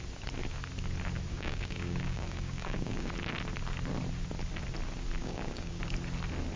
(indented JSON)
{
  "title": "Spankerenseweg, Leuvenheim, Netherlands - Soerensebeek",
  "date": "2020-05-05 14:29:00",
  "description": "2x Hydrophones underwater. Water stuff, footsteps and aeroplane.",
  "latitude": "52.07",
  "longitude": "6.12",
  "altitude": "10",
  "timezone": "Europe/Amsterdam"
}